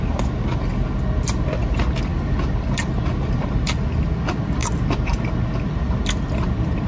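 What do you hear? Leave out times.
A person chewing crispy breaded Nashville hot chicken tenders close to the microphone: scattered sharp crunching clicks and wet mouth sounds over a steady low rumble inside a car.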